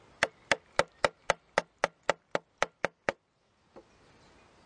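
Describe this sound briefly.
Steel wood chisel trimming wooden plugs flush with a slatted hardwood countertop.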